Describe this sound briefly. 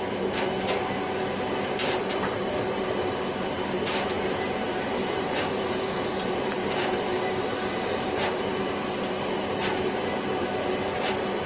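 HP Designjet 5000ps 42-inch large-format inkjet printer running mid-print.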